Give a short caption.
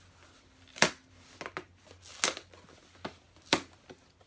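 Cardboard mailing box being torn open: a string of short, sharp rips and crackles.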